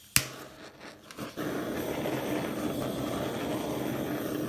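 A sharp click, then a steady mechanical whir with a low hum that cuts off abruptly near the end.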